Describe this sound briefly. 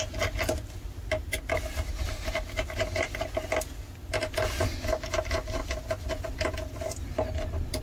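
Small scattered clicks and taps of a precision screwdriver and tiny screws as screws are backed out of a Samsung Galaxy S10+ phone's internal plates. A faint steady hum runs underneath.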